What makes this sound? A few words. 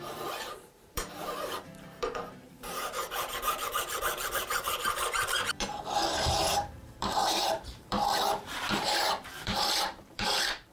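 file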